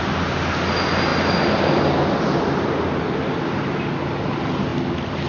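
A steady low mechanical hum of several tones, like a motor running, under a broad rushing noise.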